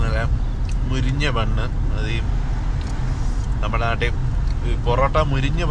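Steady low rumble of road and engine noise inside a moving Mahindra car's cabin.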